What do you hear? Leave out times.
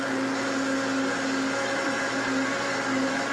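Electric countertop blender running steadily at an even pitch, puréeing cooked fish heads and guts with water into homemade pet food.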